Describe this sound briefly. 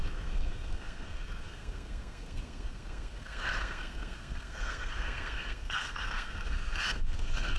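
Skis scraping and hissing over packed snow in irregular bursts as they turn.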